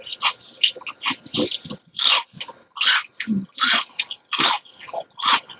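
Wet mouth noises close to the microphone: an irregular run of lip smacks and tongue clicks, broken by several short hissing breaths.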